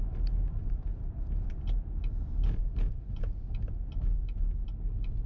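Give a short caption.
Car driving on a wet road, heard from inside the cabin: a steady low rumble from engine and tyres, with irregular light ticks and taps throughout.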